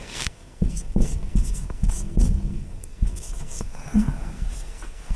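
Marker pen writing on a whiteboard: a run of short strokes and taps at an uneven pace.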